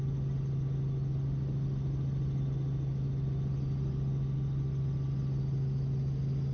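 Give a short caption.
Helicopter in flight heard from inside the cabin: the rotor and engine running steadily as a loud, even low hum that does not change.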